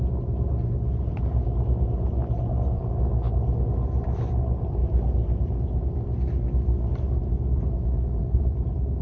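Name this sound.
engine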